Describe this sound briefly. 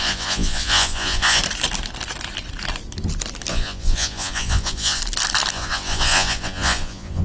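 Plastic wrapper of a trading-card pack being torn open and crinkled by hand, an irregular crackling rustle throughout, with the cards inside handled.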